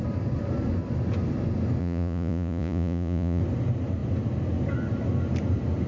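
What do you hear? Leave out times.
Steady road and engine noise heard inside a moving car, deep and unbroken, with a few faint ticks.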